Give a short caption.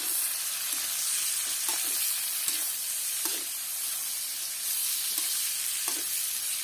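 Pork belly pieces sizzling as they fry in an aluminium wok, with a metal spatula scraping and clicking against the pan now and then.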